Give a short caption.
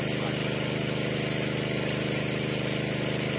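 Small engine of a water pump running steadily at one constant speed while a bored well is flushed of murky water.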